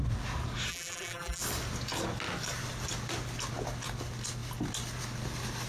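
Close-up mouth sounds of biting and chewing lobster claw meat: a run of wet smacks and sharp clicks, over a steady low hum.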